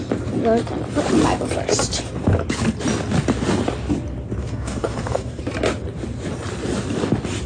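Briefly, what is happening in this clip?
A bag being zipped and packed.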